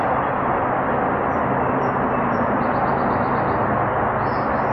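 Steady hiss of static from a spirit-box app's noise sweep.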